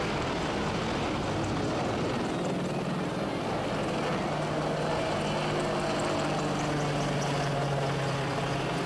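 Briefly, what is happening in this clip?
AH-64 Apache attack helicopter flying past, its rotors and twin turbine engines loud and steady throughout, with engine tones that shift in pitch as it moves.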